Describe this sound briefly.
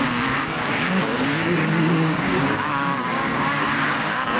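250cc two-stroke motocross bikes racing, their engines revving up and down in pitch with the throttle, more than one bike heard at once.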